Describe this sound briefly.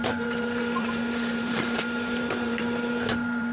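A steady electrical hum under scattered taps and knocks as a burrito is pressed and rolled on a countertop by hand.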